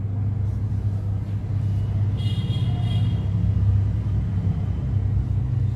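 Hot air rework station blowing steadily on a phone CPU at about 300 °C, a constant low hum with a rush of air, reflowing the solder balls under the chip.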